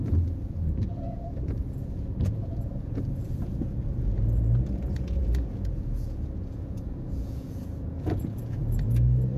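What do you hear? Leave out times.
Car engine and road noise heard inside the cabin while driving, the engine note rising and dropping as the car accelerates and changes gear.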